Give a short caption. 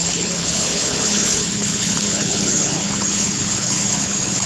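Steady low rumble of a motor vehicle engine, with a thin high steady tone above it and a few faint clicks.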